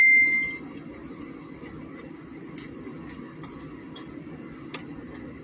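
The fading ring of a sharp clink or ding, one clear tone with overtones, dying away within the first second. After it, a faint steady low hum with a few faint ticks.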